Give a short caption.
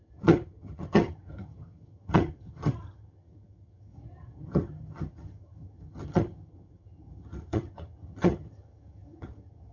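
A kitchen knife slicing on a cutting board.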